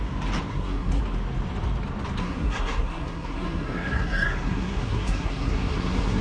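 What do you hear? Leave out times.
Wind rumble on the rider's microphone over city traffic noise from trucks and cars during a slow motorcycle ride, with a few light clicks.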